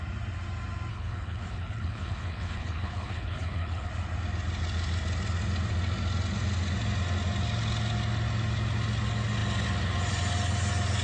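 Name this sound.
diesel locomotive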